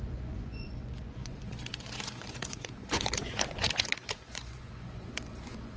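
Plastic crinkling and rustling in short crackly bursts, loudest about two and a half to three and a half seconds in. Under it, a steady low hum fades out about one and a half seconds in.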